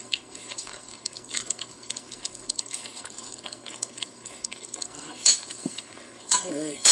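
Metal spoon clinking and scraping against a ceramic plate as fried fish is picked apart, with small scattered taps and three sharp clinks in the second half, the loudest about six and a half seconds in.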